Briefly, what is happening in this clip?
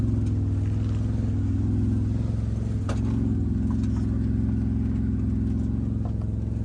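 Side-by-side utility vehicle's engine running steadily as it drives, a loud, even low drone.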